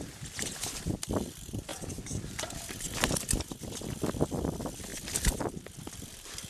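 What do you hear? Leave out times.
Mountain bike ridden fast down a dirt trail covered in dry leaves: tyres crunching through the leaves and the bike rattling over bumps, with a steady run of irregular sharp clicks and knocks.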